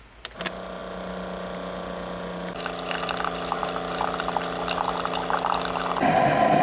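Keurig single-serve coffee maker brewing a K-Cup. There is a click about half a second in, then the machine hums steadily. From about two and a half seconds in, coffee streams and crackles into a ceramic mug, and the sound grows louder and rougher near the end.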